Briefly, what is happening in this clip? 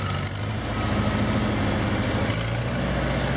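Ford 960 tractor's four-cylinder engine running steadily as the tractor drives. The note dips briefly a few times.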